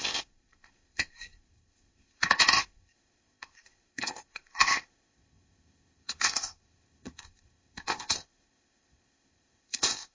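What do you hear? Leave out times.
Sprue cutters snipping plastic model-kit parts off the sprue: about a dozen sharp snaps at irregular intervals, some in quick pairs.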